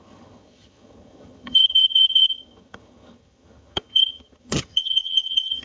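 Kidde carbon monoxide alarm sounding its high-pitched beep signal for carbon monoxide detected. A quick run of four beeps comes a little under two seconds in. After a pause there is a single short beep, a sharp click, and another rapid run of beeps near the end.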